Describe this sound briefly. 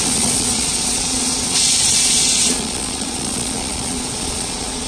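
A roofing-sheet roll forming line running with a steady machine hum.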